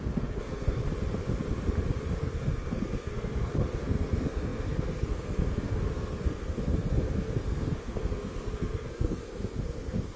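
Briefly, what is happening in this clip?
Wind rushing and buffeting over the microphone of a camera mounted on a Honda Gold Wing 1800 motorcycle at road speed. Motorcycle running and tyre noise lie underneath.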